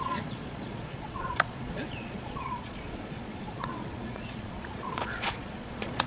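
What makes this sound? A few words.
birds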